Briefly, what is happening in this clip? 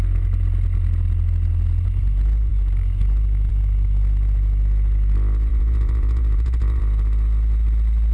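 Suzuki Burgman 650 scooter under way, its parallel-twin engine running steadily under a loud, constant low rumble.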